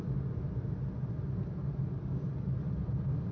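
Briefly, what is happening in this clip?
Road noise inside a moving car's cabin.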